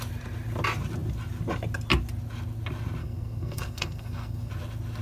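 Light taps and clicks of popsicle sticks, a wooden dowel axle and a plastic lid wheel being handled on a tabletop, a few scattered knocks with the sharpest about two seconds in, over a low steady hum.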